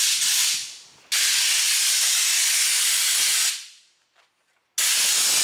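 Compressed-air blow gun hissing in three long bursts, each starting and stopping abruptly, as it blows out an air-conditioning condenser.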